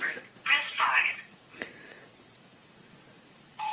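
Voicemail playback over a phone's speakerphone: a thin, tinny voice for about a second and a half, a pause, then a single steady beep near the end.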